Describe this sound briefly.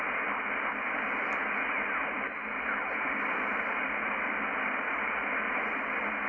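Steady shortwave receiver hiss from a Yaesu FTdx10 in upper sideband, being tuned across the 11 MHz band with no station coming through.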